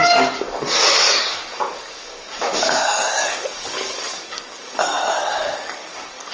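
A man making breathy, strained vocal noises through a mouthful of biscuit in several short bursts, stifled behind his hand.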